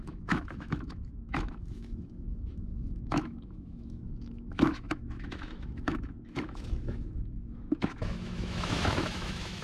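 Freshly caught horse mackerel and mackerel slapping and flapping as they are dropped into a plastic bucket: a string of sharp, irregular taps. About eight seconds in, a hissing rush of noise lasts about two seconds.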